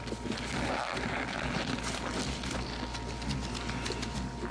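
Rustling in straw bedding, with scattered small clicks and crackles and a brief louder rustle about a second in.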